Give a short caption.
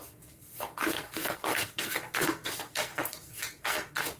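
A deck of oracle cards being shuffled by hand, a quick irregular run of soft flicks and slaps of card on card, with a couple of short pauses.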